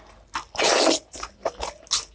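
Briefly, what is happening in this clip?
Close-miked eating sounds: a person chewing food, with many short, wet mouth clicks and smacks.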